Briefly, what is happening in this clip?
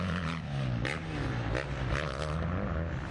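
Motocross dirt bike engines revving up and easing off again and again, the pitch rising and falling as the bikes ride the track, with more than one bike heard at once.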